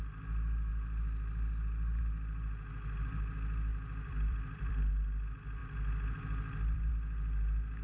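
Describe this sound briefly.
Racing sidecar outfit's engine catching suddenly and running loud and steady while stationary, heard close up from the bodywork.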